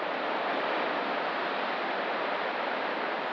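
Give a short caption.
Steady wash of ocean surf, an even hiss with no single breaking wave standing out.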